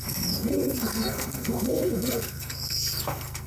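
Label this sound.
pigeon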